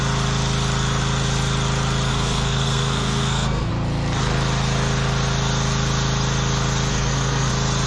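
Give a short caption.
Pressure washer engine running steadily while a foam cannon sprays soap, with a constant hiss of spray over the engine note.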